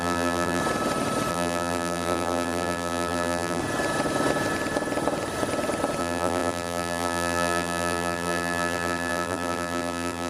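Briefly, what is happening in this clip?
Helicopter in flight, heard from on board: a steady drone of engine and rotor with a steady high whine over it.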